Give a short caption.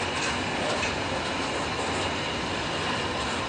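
A long train of railway vans or coaches passing close by on the main line: a steady rumble of wheels on rails, with light clicks over the rail joints.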